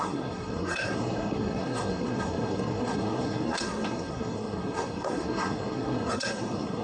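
Two 20 kg kettlebells knocking together with a sharp metallic ring about every three seconds during double-kettlebell clean-and-jerk reps, with softer clinks in between. A steady low hum runs underneath.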